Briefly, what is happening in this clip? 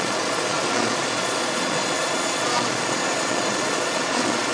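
5-axis CNC milling machine cutting an aluminium sump from a billet under flood coolant: steady spindle and cutting noise with coolant spray hiss and a few steady tones.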